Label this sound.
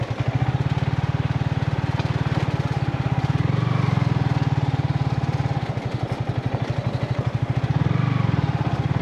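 motorcycle engine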